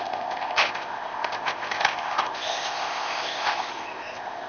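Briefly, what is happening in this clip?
Forestry harvester at work: its engine runs steadily while the harvester head feeds and delimbs a tree trunk, with repeated surges of rasping and branches cracking and snapping.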